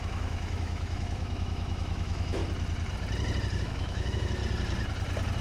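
Royal Enfield Interceptor 650's 648 cc parallel-twin engine running at low revs through its stock exhaust, a steady low-pitched beat that gets a little louder from about three and a half seconds in.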